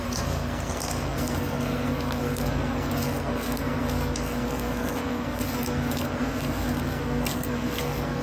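Spatula mixing a thick cream cheese mixture in a stainless steel bowl: soft squishing with faint scattered clicks, over a steady low hum.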